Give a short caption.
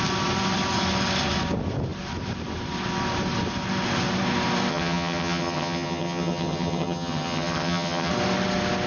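John Deere 7450 self-propelled forage harvester chopping maize and blowing it into a trailer, with a John Deere tractor running alongside.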